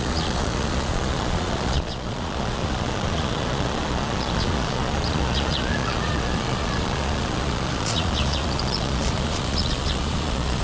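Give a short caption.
Steady wind rushing and buffeting on the microphone, with short high bird chirps coming in little clusters several times.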